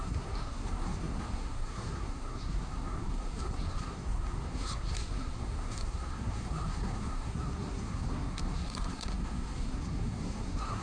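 Outdoor ambience: a steady low rumble with distant birds calling and a few sharp clicks, with short repeated calls starting near the end.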